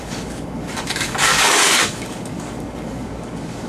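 Hook-and-loop fastener on a blood pressure cuff ripped apart as the cuff is opened out: one short rasping rip of about half a second in the middle, after a few soft rustles of the cuff fabric.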